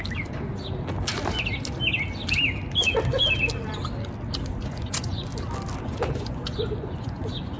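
Small birds chirping in short, repeated hooked notes, with scattered sharp clicks and cracks of crawfish shells being peeled by hand. The loudest sound is a single crack about a second in.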